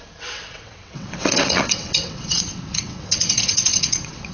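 Small antique brass fishing reel being handled and turned by hand: metallic clicking and rattling that starts about a second in, with a quick run of clicks near the end.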